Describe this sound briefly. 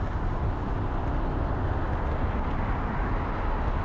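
Road traffic noise: a continuous low rumble of vehicles, with a few brief swells of tyre and engine hiss as vehicles pass.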